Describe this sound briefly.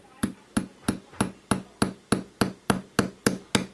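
Small ball-peen hammer tapping a steel roll pin into an Aero Survival Rifle bolt head.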